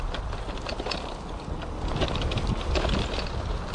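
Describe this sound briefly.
Wind buffeting the microphone while an e-bike is ridden off-road, with the bike clattering and rattling over rough ground in many quick irregular clicks.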